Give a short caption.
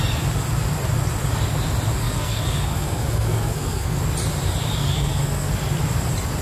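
Outdoor ambience of a steady high-pitched insect drone.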